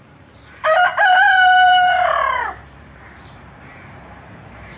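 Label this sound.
bird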